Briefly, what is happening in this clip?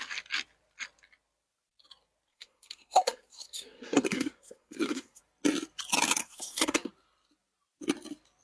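Hard ice being crunched and chewed close to a microphone.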